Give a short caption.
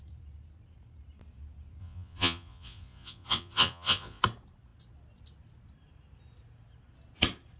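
Suppressed .22 LR shots from a CZ 457 bolt-action rifle fitted with a Sig Sauer SRD22X titanium suppressor.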